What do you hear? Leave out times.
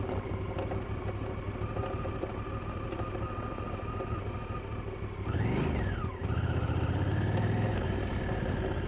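Honda Africa Twin's parallel-twin engine running as the motorcycle is ridden, its revs rising and falling repeatedly.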